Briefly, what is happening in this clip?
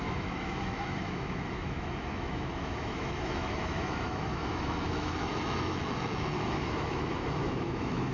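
Steady road traffic with heavy truck engines running, a dense continuous rumble.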